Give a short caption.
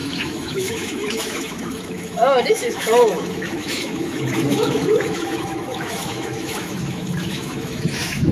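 Shallow seawater trickling and lapping among rocks at the edge of a concrete seawall, with faint voices now and then.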